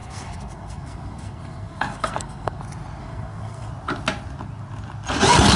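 A few light knocks and clicks as a socket on a Ryobi cordless drill is set onto the mower engine's flywheel nut. Near the end the drill spins the engine over and the push mower's small engine starts running, suddenly much louder.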